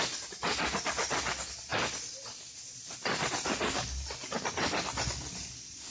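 A hand squishing and mixing a milky liquid into flour in a steel bowl: irregular wet squelching and rustling strokes.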